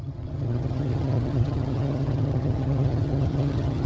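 Low vehicle rumble heard inside a car's cabin, swelling about half a second in and then holding steady, with a faint steady hum under it.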